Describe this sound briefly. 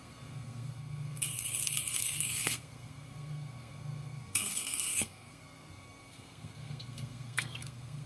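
Stick welding a steel pipe nipple onto a steel block to form a stove's nozzle burner.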